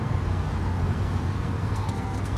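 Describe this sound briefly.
Steady low rumble of road traffic.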